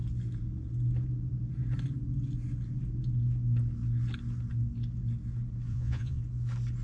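A person chewing food, with small scattered clicks of a fork against a plastic takeout bowl, over a steady low hum inside a car cabin.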